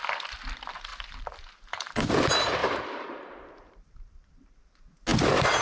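Two gunshots about three seconds apart at AR500 steel gong targets, each with a high metallic ring from the struck steel and a long echo fading over about a second and a half.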